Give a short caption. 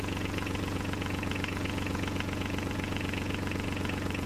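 Yanmar marine inboard diesel engine running at a steady idle.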